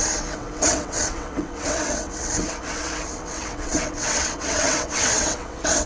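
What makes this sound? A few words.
paper rubbing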